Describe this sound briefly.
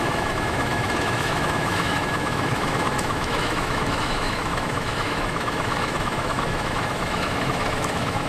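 Grimme SE 150-60 trailed potato harvester at work behind a Fendt 724 Vario tractor: a steady, loud mechanical running noise of the harvester's sieve webs and conveyors, with soil pouring off, over the tractor's engine, with a constant high whine held throughout.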